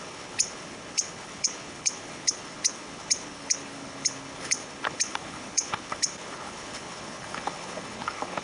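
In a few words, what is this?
chipmunk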